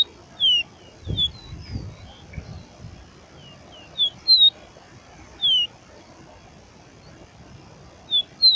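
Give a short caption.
Caboclinho (Sporophila seedeater) singing.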